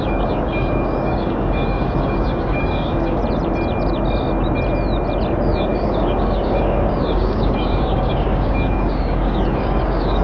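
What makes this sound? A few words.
birds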